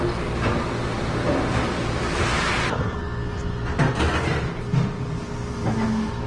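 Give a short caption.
Dish pit clatter: stainless steel hotel pans and dish racks knocking and scraping at a steel sink, in many short irregular knocks. Under them runs a steady machine hum from the kitchen equipment.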